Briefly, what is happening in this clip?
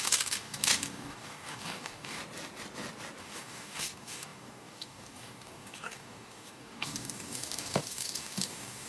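A knife slicing a mushroom on a wooden cutting board, with sharp taps and scrapes.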